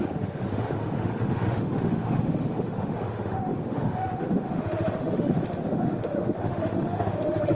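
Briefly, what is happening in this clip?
Wind buffeting the microphone in a steady low rumble, with a faint wavering tone underneath.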